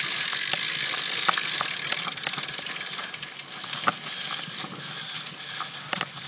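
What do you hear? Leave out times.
Mountain bike riding along a dirt trail.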